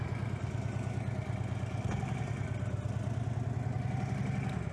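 Heavy touring motorcycle's engine running steadily at low speed, its closely spaced firing pulses heavy in the low end, as the bike creeps slowly through a cone weave. The sound cuts off abruptly at the very end.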